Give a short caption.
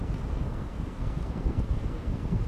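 Steady low rumbling background noise, with most of its energy in the deep bass, like wind or rumble on the microphone.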